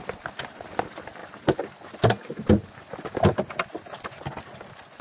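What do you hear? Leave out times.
Scattered clicks, knocks and rustles of a plastic oil drain container, cardboard and tools being handled.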